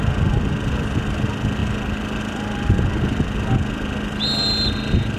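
A referee's whistle gives one short, clear blast about four seconds in, signalling the ball ready for the kickoff. Shouted voices are heard at the start, over a steady low hum and rumble.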